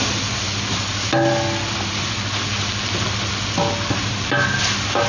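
Wooden spoon stirring sliced onions and leeks in a large steel pot, with a steady sizzle as the onions begin to caramelize without oil. The spoon knocks against the side of the pot four times, each knock ringing briefly.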